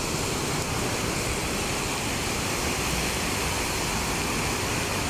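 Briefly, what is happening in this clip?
Heavy rain pouring steadily onto a wet street.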